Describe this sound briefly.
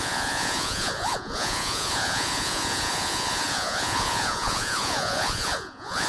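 FPV quadcopter's motors and propellers whining, heard from on board, the pitch sliding up and down with the throttle.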